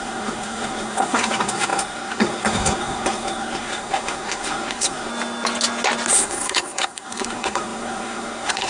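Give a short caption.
Scattered clicks, taps and knocks with several short scraping or rustling bursts, over a steady low hum.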